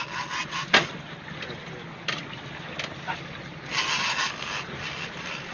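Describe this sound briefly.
Fishing reel working as a hooked dentex is brought to the boat.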